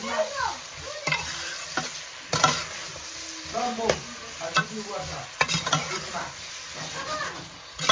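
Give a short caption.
Metal ladle stirring chopped onions and cumin seeds frying in an aluminium pot: a steady sizzle with irregular clicks and scrapes of the ladle against the pot.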